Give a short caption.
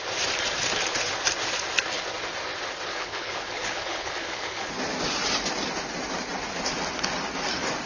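Crisp fried potato chips tossed in a steel bowl.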